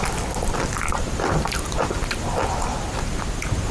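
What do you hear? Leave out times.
A person eating.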